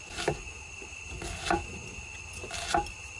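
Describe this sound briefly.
Cleaver chopping vegetables on a wooden cutting board.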